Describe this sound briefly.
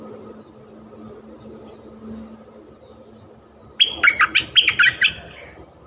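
Bulbul (merbah lekir) calling.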